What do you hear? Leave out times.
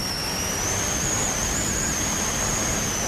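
Electric motor and propeller of a Volantex Ranger 1600 FPV plane whining over steady rushing wind noise.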